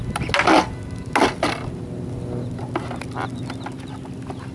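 Pneumatic retractable landing gear of a CARF Spark RC jet model being cycled in a test: sharp clacks with short bursts of air as the gear legs swing and lock, the loudest in the first two seconds, then fainter clicks.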